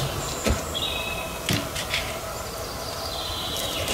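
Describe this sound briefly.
Scattered sharp wooden knocks and clatter of long poles being handled against a log shelter frame.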